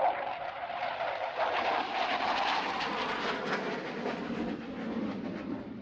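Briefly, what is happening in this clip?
Jet aircraft passing the airfield.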